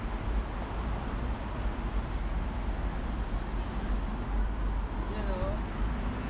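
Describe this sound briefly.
City street traffic noise: a steady rumble of road traffic with a heavy, deep rumble underneath, heard while walking along the roadside.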